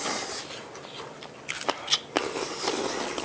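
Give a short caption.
Close-miked eating of spicy instant ramyeon noodles and green onion kimchi: several long, noisy slurps of noodles.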